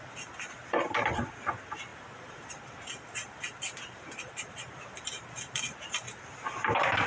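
Chef's knife slicing a carrot on a wooden cutting board: light, irregular taps of the blade, with two louder stretches of cutting noise, about half a second in and near the end.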